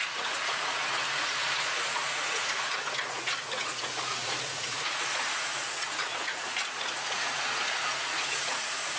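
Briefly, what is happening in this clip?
Micro switch automatic assembly machine running: a steady hiss with dense, rapid clicking of its mechanisms.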